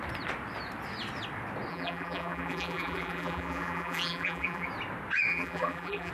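Several young chicks cheeping over and over in short, high, downward-falling peeps, with one louder call about five seconds in.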